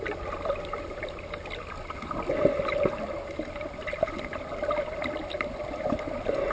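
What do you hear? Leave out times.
Underwater sound picked up by a dive camera in its housing.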